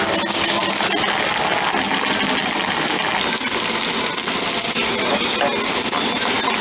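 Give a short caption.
Breaded chicken patties shallow-frying in hot oil in a pan.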